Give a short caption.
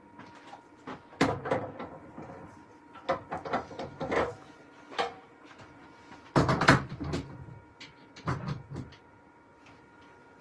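Scattered metallic clunks and knocks of a steel four-jaw lathe chuck being handled and offered up to the lathe's threaded spindle, among other workshop handling knocks.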